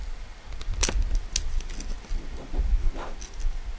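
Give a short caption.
Plastic doll parts clicking and knocking as a Monster High Create-a-Monster doll's limbs are handled and pushed into their joints, over a low rumble of handling. A few sharp clicks stand out.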